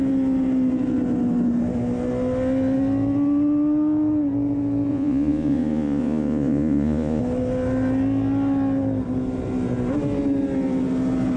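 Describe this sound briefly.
BMW S1000RR inline-four engine at racing speed, heard on board: its pitch repeatedly climbs and drops back as the rider accelerates, shifts and slows for corners, over a steady rush of wind.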